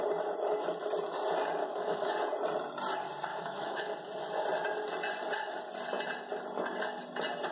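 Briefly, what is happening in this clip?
Electric stainless-steel fruit juicer grinding amla (Indian gooseberries) pressed down its feed chute.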